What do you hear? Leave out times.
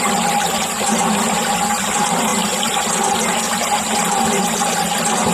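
A thin jet of water spraying onto a toy tractor and splashing into a shallow puddle, with a steady hum underneath.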